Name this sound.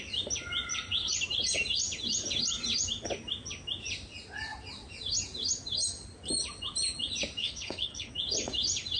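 nestling birds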